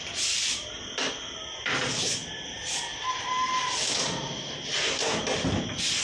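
Metal baking pans scraping and clanking as they are handled in and out of a stainless-steel deck oven: several sliding scrapes and a few sharp knocks, the loudest about a second in, two seconds in and around five seconds in. Crickets chirp steadily behind.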